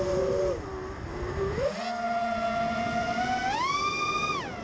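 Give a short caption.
Racing quadcopter's four BrotherHobby Returner R5 2306 2650 kV brushless motors spinning 6-inch propellers on a 5S battery, heard from the onboard camera: a pitched whine that rises and falls with the throttle.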